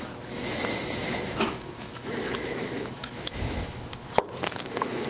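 Small metal clinks, knocks and rattles, with rubbing and scraping in between, as tools and metal parts are handled on a cluttered workbench.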